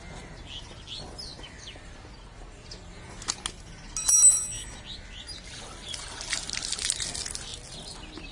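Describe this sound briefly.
Small birds chirping in the background while a goat's hide is cut and pulled from the hanging carcass.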